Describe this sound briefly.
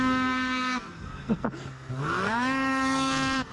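Two-stroke mountain snowmobile engine under way.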